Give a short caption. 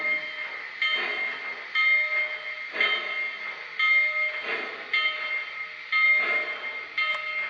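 Model 2-8-2 steam locomotive running with its sound system on.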